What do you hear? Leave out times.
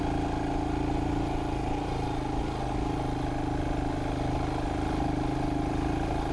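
Royal Enfield Himalayan's single-cylinder engine running steadily while the motorcycle is ridden.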